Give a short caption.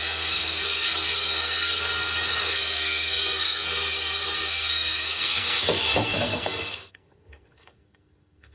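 Table saw ripping a sheet of plywood.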